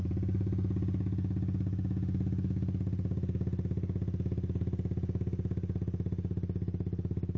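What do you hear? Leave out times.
Yamaha Zuma 125 scooter's single-cylinder four-stroke engine running steadily through a Two Brothers aftermarket exhaust, a loud even pulsing exhaust note with no revving.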